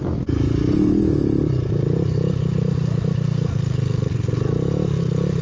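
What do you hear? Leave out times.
Honda TRX300EX quad's single-cylinder four-stroke engine, fitted with a White Bros E-series pipe, revved up and down as the throttle is worked. The engine's pitch rises and falls several times.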